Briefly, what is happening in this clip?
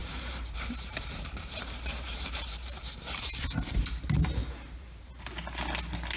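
Cardboard trading cards sliding and rubbing against each other as a small stack is fanned and sorted in the hands.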